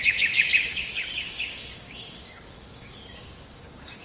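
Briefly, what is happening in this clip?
Several songbirds singing.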